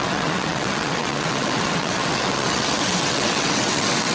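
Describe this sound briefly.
N700 series Shinkansen pulling out of the platform and running past, a steady rumble and rush of train noise.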